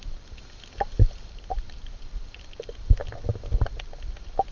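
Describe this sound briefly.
Water sloshing and rumbling around the camera.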